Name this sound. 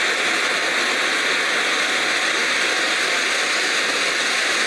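hand flare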